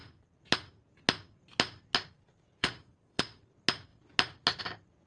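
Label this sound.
hammer on anvil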